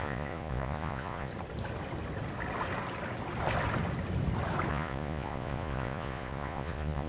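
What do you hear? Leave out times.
Wind rumbling on the microphone over choppy water, with lapping and small splashy sounds coming and going.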